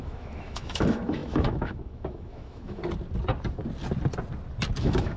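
Wind buffeting the microphone over a low rumble, with a scatter of sharp knocks and clatters as a wooden-handled landing net is picked up and handled against the boat.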